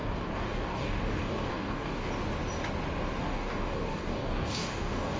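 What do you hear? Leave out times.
Double-decker bus's diesel engine idling steadily while the bus stands still.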